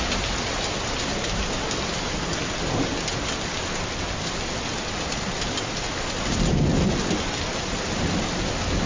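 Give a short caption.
Steady heavy rain falling.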